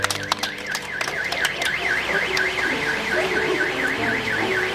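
A car alarm warbling rapidly up and down, about four sweeps a second, starting about half a second in. The last scattered claps of applause die away in the first second.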